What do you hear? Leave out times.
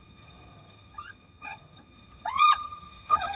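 Three-week-old puppies whimpering and crying.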